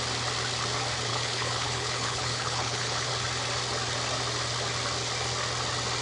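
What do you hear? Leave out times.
Steady low hum with an even hiss above it, unchanging in level.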